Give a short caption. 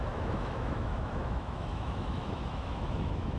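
Road traffic: motor vehicle engines running with tyre and road noise, a steady low rumble that rises and eases gently.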